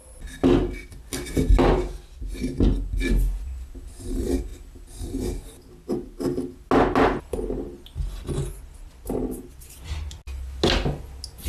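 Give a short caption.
Small pieces of abrasive grinder disc clacking and knocking as they are handled and set on a wooden block and the bench.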